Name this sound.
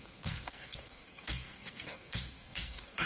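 impacts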